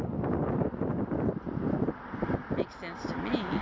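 Strong wind buffeting the microphone in gusts, a loud rumbling rush that eases somewhat after about two seconds.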